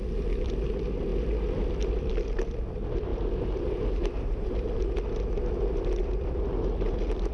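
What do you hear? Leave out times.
Steady wind and road rumble on a bicycle-mounted action camera while riding along a paved path.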